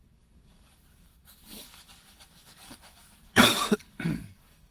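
A man coughing twice, a loud cough about three and a half seconds in followed straight away by a shorter, softer one.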